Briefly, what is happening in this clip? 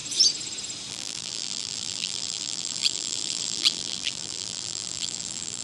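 Barn swallows calling in flight.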